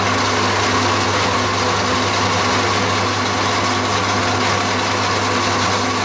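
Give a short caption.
Metal lathe starting up and running steadily with a constant motor hum, turning a large cast aluminium table.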